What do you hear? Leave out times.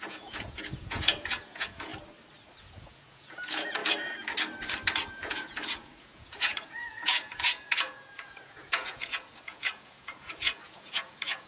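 Steel knife blade scraping along the steel frame of an old rice threshing machine, in quick rasping and clicking strokes that come in bursts.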